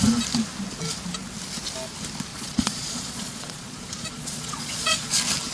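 Footsteps and rustling in frozen leaf litter under a thin snow cover, with a sharp knock right at the start and a few brief faint tones later on.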